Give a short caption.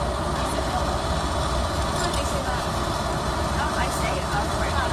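Steady rumble of a moving road vehicle heard from inside the cabin, with indistinct voices of other passengers talking underneath.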